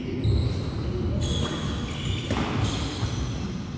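Badminton doubles play on a wooden hall floor: several short, high-pitched shoe squeaks, with thuds of footsteps and racket strikes on the shuttlecock. The sharpest thud comes about half a second in.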